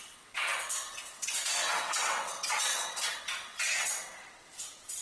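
A small metal bell toy being knocked about by an eclectus parrot: about five sharp clanks, each ringing on briefly, the first about half a second in being the loudest.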